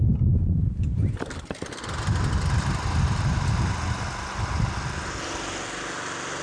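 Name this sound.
lawn mower engine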